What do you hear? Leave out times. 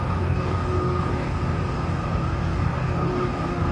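Cummins QSL9 inline-six diesel of a Hyster RS45-31CH reach stacker running steadily.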